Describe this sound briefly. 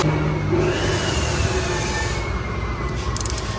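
Failed A/C compressor pulley bearing on a VW Golf 6 GTI making a rough, steady grinding rub as the pulley turns.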